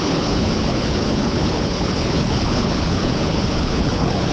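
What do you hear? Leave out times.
Large waterfall pouring, a steady loud rush of falling water.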